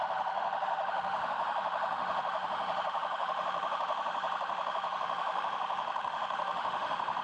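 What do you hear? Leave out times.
Emergency-vehicle sirens sounding continuously, a loud, steady, fast-pulsing tone.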